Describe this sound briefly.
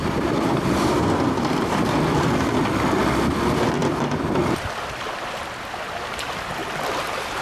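Outboard motor on a pontoon boat running hard, its propeller churning up spray.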